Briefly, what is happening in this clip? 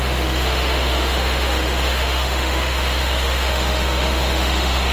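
Diesel tractor engine running hard and steady under heavy load as it drags a weighted sled.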